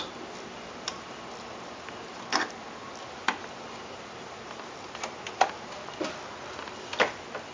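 Scattered light clicks and knocks, about eight over the span, from the old switch knobs on a school bus's driver-side control panel being handled and pressed.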